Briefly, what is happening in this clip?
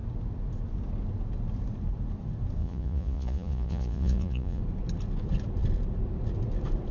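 Low rumble of a 2008 Saab 9-5 2.3t's turbocharged four-cylinder engine and its tyres on the road, heard from inside the car while driving.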